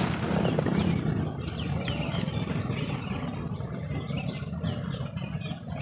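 Small birds chirping, many short high calls scattered through, over a low steady rumble.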